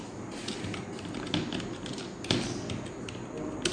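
Computer keyboard keys being typed: a run of uneven light clicks, about three a second, with a few strokes louder than the rest.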